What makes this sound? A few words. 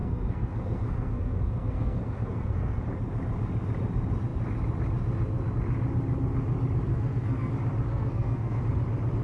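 diesel locomotive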